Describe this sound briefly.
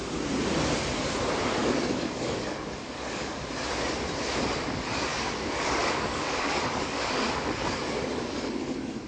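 Locomotive-hauled passenger train running past along the platform.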